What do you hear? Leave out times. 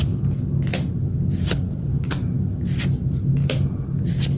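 Pokémon trading cards from a fresh booster pack handled and flicked through one by one.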